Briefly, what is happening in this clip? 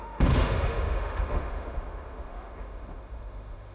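Fireworks.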